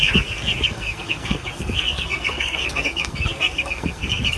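A flock of 11-day-old broiler chicks peeping constantly, many short high calls overlapping into a steady chatter, with faint scattered taps underneath.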